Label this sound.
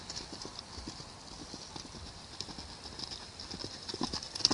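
horse hooves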